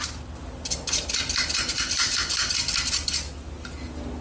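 Plastic toothbrush scrubbing blue battery-leak corrosion off the battery contacts of a motion sensor: a quick run of short scratchy strokes, about six or seven a second, starting about a second in and stopping near the three-and-a-half-second mark.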